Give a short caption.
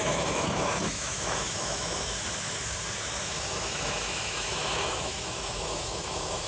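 Oxy-fuel brazing torch burning with a steady hiss as it heats a copper refrigerant line.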